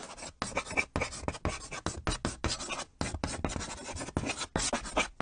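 Chalk scratching on rough pavement as words are written: a quick run of short, sharp strokes, about four a second, that cuts off abruptly near the end.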